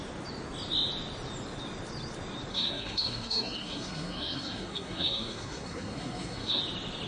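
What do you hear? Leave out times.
Outdoor ambience.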